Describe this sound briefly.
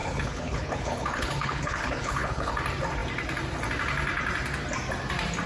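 American Standard Washbrook urinal finishing its flush, water running and trickling through the bowl and down the drain.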